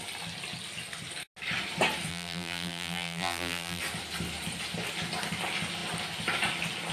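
Catla fish steaks frying in hot mustard oil: a steady sizzle and crackle. The sound cuts out briefly about a second in, then the sizzle carries on with a few short snaps and clicks.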